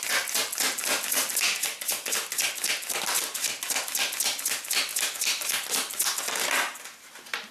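A deck of tarot cards being shuffled by hand: a quick, even run of card slaps, about six or seven a second, that stops about seven seconds in.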